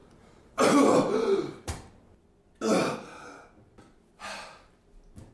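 A choking man coughing and clearing his throat in three separate fits, the first a little over half a second in and the loudest, the last the weakest. A sharp click comes just after the first fit.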